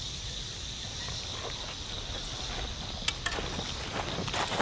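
Insects chirping steadily in a high, rapid, even pulse. A sharp click comes about three seconds in, and footsteps through grass start near the end.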